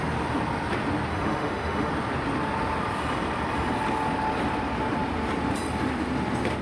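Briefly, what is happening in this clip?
Three coupled Class 158 diesel multiple units pulling out and passing at low speed.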